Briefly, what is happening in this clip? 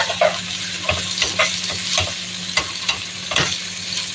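A metal spoon stirring and scraping a sautéed mix of ground meat, vegetables and egg in a granite-coated pot, with irregular clicks of the spoon against the pot over a steady sizzle.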